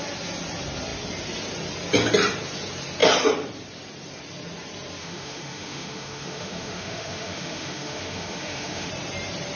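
Two short coughs about a second apart, over a steady background hiss.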